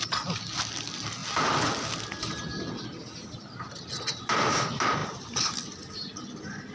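Mango tree leaves and twigs rustling and snapping in four short bursts, one about one and a half seconds in and three close together about four and a half seconds in, as a pole-mounted net mango picker is pushed through the branches.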